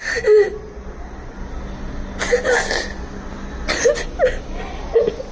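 A child crying and sobbing: short, broken sobs with catching breaths. The loudest sob comes near the start, and the sobs come quicker toward the end.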